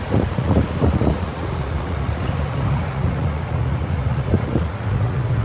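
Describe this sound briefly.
Car engines running in street traffic: a low engine note that steps up and down in pitch now and then, over steady road noise.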